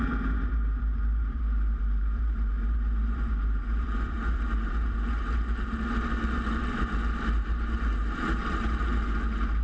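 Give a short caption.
Robinson R22 helicopter's piston engine and main rotor running steadily in low flight close to the ground, heard from outside the cabin.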